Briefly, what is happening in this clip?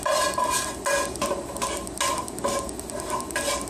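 Metal spatula scraping out a pot, each stroke a separate scrape or knock that rings briefly.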